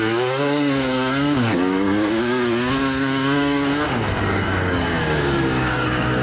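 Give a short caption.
2007 Suzuki RM250 single-cylinder two-stroke engine with an FMF exhaust, ridden hard. Its pitch climbs and falls again and again as the throttle is twisted and let off.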